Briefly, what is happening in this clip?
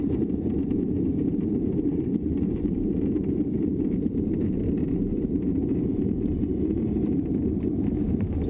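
A glider rolling on its wheel along a paved runway after landing, heard from inside the cockpit as a steady low rumble from the wheel and airframe, with two brief knocks.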